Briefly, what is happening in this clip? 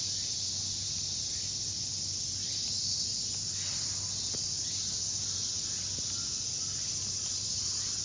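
Steady, high-pitched chorus of summer cicadas.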